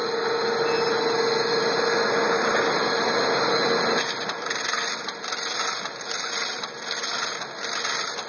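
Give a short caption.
Sleeve labeling machine running with a steady motor hum and high whine.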